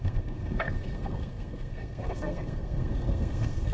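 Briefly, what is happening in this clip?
Wind buffeting the microphone of a camera riding on a moving bicycle.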